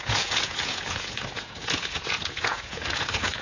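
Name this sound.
plastic bag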